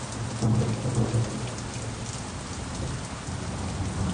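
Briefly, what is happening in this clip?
Steady rain falling.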